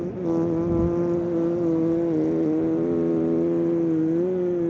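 A man blowing a long raspberry with his tongue between his lips: a steady buzzing tone held for several seconds, with small wobbles in pitch.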